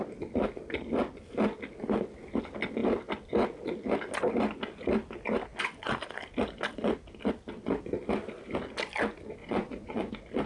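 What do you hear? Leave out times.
Close-miked crunching and chewing of crisp raw vegetables, including a raw carrot stick.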